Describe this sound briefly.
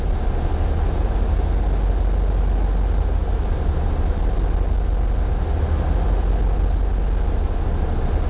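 Tugboat's engines running steadily: a loud low rumble, heavily coloured by vibration of the camera mount, with a faint steady high whine above it.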